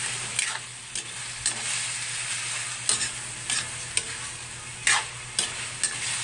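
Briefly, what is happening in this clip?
Chicken pieces sizzling in hot oil in a metal wok while being sautéed.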